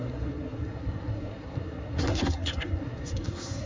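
Low, steady rumble of a car driving, heard from inside the cabin, with a brief rattle of two or three sharp clicks about two seconds in.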